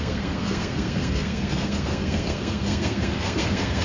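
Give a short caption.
Covered hopper cars of a freight grain train rolling past at a grade crossing: a steady rumble with the wheels clicking over the rail joints.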